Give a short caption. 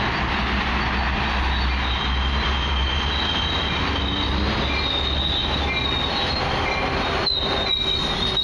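NJ Transit commuter train, cab car leading, rolling into the station with a steady rumble.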